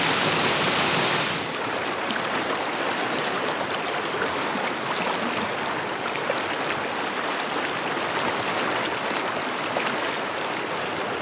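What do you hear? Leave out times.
Spring-fed creek rushing down a small waterfall and over rocks: steady splashing and rushing water.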